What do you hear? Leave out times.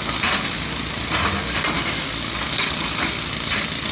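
Heavy excavator diesel engines running steadily, with occasional sharp clunks of rock.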